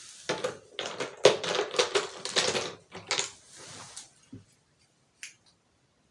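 Small hard objects clicking and clattering as they are handled, a dense irregular run for about four seconds, then two or three single clicks near the end.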